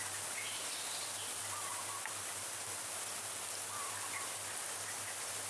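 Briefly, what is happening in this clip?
Outdoor woodland ambience.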